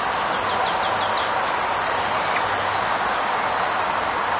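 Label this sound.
forest ambience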